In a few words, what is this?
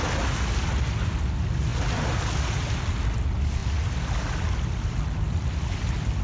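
waves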